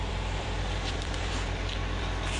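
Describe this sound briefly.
Engine-driven welding machine running with a steady low hum.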